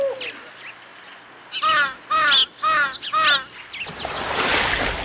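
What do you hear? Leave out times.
Forest ambience of bird calls.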